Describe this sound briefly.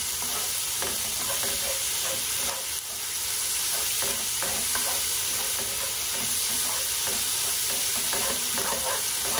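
Onions and celery sizzling in butter in a skillet.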